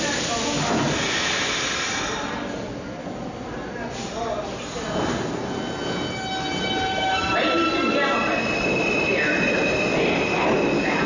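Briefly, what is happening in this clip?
New York City Subway Kawasaki R160B train pulling out of a station.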